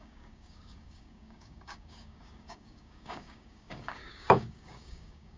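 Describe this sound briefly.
Pencil scratching short marks on beech wood, with faint clicks and rubbing of hands and a wooden block.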